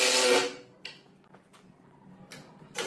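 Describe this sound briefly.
Cordless impact driver driving screws into wood, running with a whine and rapid rattle.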